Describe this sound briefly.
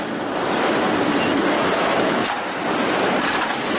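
Steel-mill roller conveyor and bundling machinery handling bundles of steel bars: a dense, steady industrial din with frequent metallic knocks and rattles.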